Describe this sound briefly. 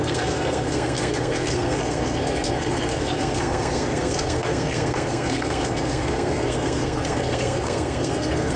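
Water running and dripping steadily in a bathtub, with small splashes and a faint steady hum underneath.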